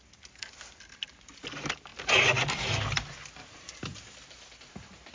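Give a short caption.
Clicks and rattles of the lock and metal handle on an old wooden hut door being worked open.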